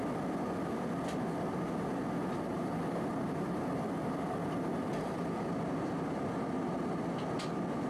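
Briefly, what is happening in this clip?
Steady cabin drone of an Airbus A320-216 in cruise, heard from a window seat: its CFM56 engines and the airflow over the fuselage make an even, unchanging noise with a faint steady whine on top.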